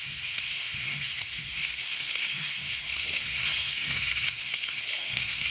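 Large river prawns on bamboo skewers sizzling in hot oil in a frying pan, a steady hiss.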